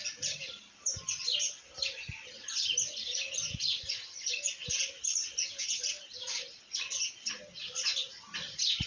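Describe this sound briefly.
Birds chirping quietly: a dense run of short, high chirps, with a few scattered faint clicks.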